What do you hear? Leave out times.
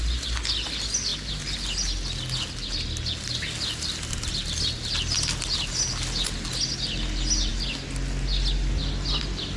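A calico cat chewing dry kibble, with a steady run of short crunching clicks.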